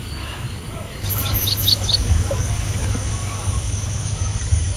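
Outdoor background noise with a steady low rumble, and a bird giving a quick run of four or five short high chirps about a second in.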